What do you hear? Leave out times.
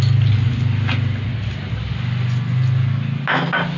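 Knocks and clinks of a stone grinding roller and a ceramic plate against a flat stone grinding slab as ground peanut paste is scraped off by hand.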